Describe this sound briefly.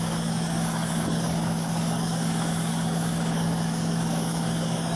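Truck-mounted carpet extraction unit running steadily, its vacuum pulling through the hose and cleaning wand as steaming hot water is sprayed into the carpet and sucked back up: a constant hum over a hiss.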